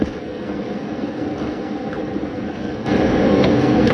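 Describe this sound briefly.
Steady mechanical drone of machinery running in the background, with a few light clicks and knocks of parts being handled under the hood.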